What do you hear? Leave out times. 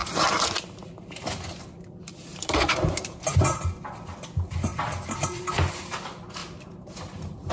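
An onion being peeled and cut with a knife on a cutting board: papery skin crinkling and tearing, with irregular knife taps and chops.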